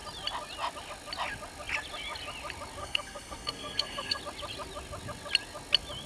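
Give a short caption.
Helmeted guineafowl calling in a steady run of repeated harsh notes, with other birds chirping and whistling over them.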